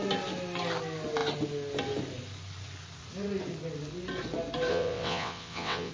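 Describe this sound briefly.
Metal spatula scraping and stirring sambal petai in a metal wok, with repeated scrapes and clicks against the pan over steady sizzling oil. The heat has been turned down low.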